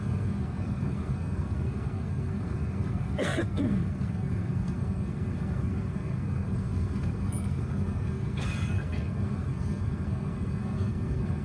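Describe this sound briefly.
Cabin noise of a McDonnell Douglas MD-90 during pushback: a steady low rumble with a steady hum.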